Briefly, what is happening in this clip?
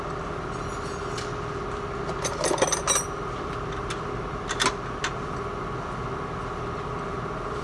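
A steady machine drone with a constant hum. Short metal clinks come from hand work on a front shock absorber and coil spring mounting.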